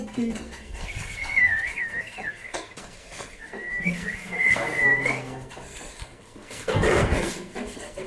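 A person whistling two short phrases of a tune, the pitch wavering up and down, with a pause of about a second between them. A brief loud burst of noise follows about seven seconds in.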